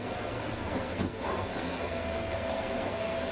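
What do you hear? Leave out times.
Running sound of a JR West 201 series electric train, heard inside the motor car MoHa 201-199: a steady rumble of wheels and rails.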